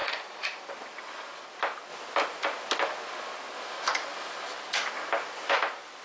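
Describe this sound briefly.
Scattered light metallic clicks and knocks from a single-stage reloading press and brass .308 cases being handled while bullets are seated.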